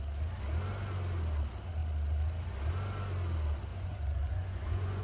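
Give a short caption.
Mitsubishi Pajero NP's 3.8-litre V6 idling roughly.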